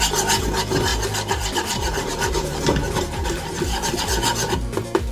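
Metal wire whisk scraping rapidly and rhythmically round the bottom of a pot, working water into a thick butter-and-flour roux paste. A few sharp clicks near the end.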